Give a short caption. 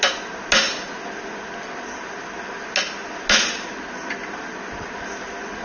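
Hammer tapping on metal at the front of a four-cylinder engine block, driving the crankshaft oil seal into place.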